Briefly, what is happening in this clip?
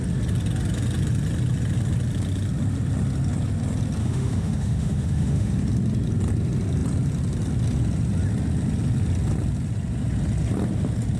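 Massed motorcycle engines, dozens of big touring bikes idling together in a line as one steady low rumble.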